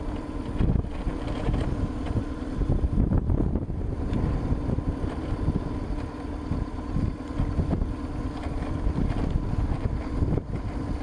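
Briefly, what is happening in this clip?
BMW R1200RT motorcycle riding along a dirt road at a steady pace, heard from on board: a steady engine drone under heavy wind buffeting on the microphone.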